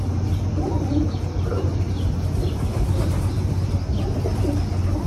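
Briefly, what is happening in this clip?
Rock pigeons cooing repeatedly while feeding on scattered millet, with a few faint chirps from small birds.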